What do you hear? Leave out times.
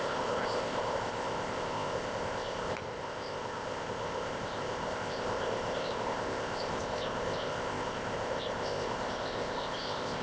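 Steady rush of river water flowing over shallows, with small birds chirping high above it throughout. A few sharp clicks.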